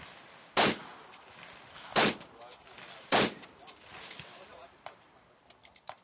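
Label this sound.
gunshot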